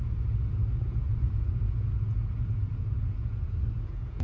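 Steady low rumble of a car's engine and tyres heard from inside the cabin while driving slowly along a narrow, rough road. About four seconds in it switches abruptly to a steadier hum.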